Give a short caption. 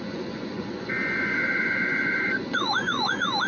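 NOAA Weather Radio SAME data header played through a RadioShack handheld weather radio's speaker.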